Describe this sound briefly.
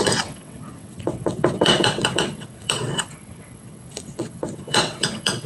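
A chef's knife sawing through a date and walnut loaf, with crisp rasping and crackling from the crunchy walnut topping and crust. It comes in about five short bouts of strokes as slice after slice is cut.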